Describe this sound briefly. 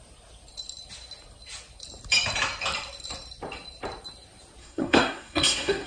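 A kitten playing on a plush cat tree, batting a dangling ball toy and scrambling with its claws on the fabric.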